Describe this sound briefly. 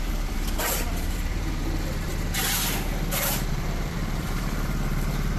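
An engine running steadily at a constant speed, with a few short, sharp rasping noises on top.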